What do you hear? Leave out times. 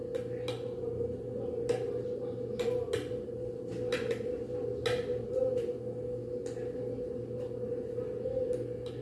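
A metal spoon clinking and scraping against a glass baking dish as a layer of cream is spread, in irregular short clinks, over a steady hum.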